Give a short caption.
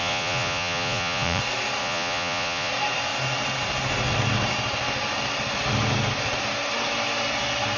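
Handheld electric mixer running steadily, its beater whipping thick quark cheese mixture in a glass measuring cup, with a few louder bumps as it is moved around.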